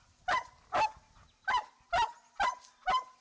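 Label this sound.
dog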